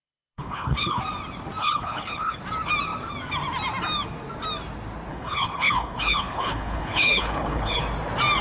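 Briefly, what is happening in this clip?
A flock of seagulls calling over one another.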